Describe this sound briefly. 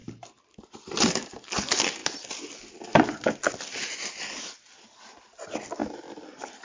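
Trading-card box packaging being torn and crinkled open by hand: irregular rustling and ripping.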